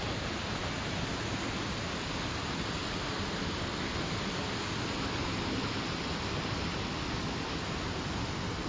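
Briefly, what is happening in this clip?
Steady rushing of water from a small waterfall pouring over rocks into a pool.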